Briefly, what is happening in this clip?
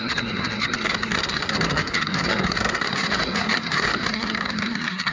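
SK450 quadcopter's four brushless motors and propellers droning, heard from the camera on board; the pitch rises and falls as the throttle changes through the flight.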